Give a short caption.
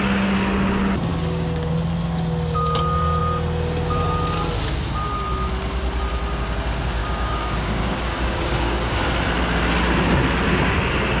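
Backhoe loader's diesel engine running steadily under load while it works snow with its front bucket.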